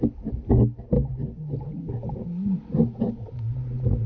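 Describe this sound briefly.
Experimental soundtrack of low held tones that step in pitch over a deep rumble.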